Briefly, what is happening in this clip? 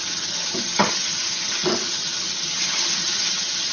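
Square sausages and chopped onion frying in pans, a steady sizzling hiss, with scattered clicks and scrapes of a utensil against the frying pan as the sausages are moved.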